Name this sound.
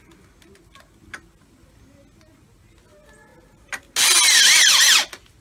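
drill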